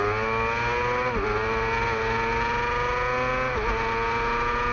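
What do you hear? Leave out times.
600cc sport motorcycle engine at racing speed, heard from on board.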